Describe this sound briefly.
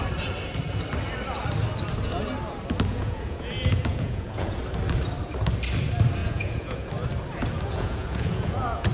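Basketballs bouncing on a hardwood gym floor in irregular thumps, with people talking indistinctly in the background.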